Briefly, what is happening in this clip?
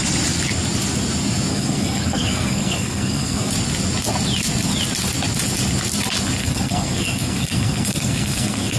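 Dried corn being shelled by hand: kernels rubbed off the cobs, clicking and pattering into a plastic basket. A few short high calls, each a quick pitch sweep, come through now and then.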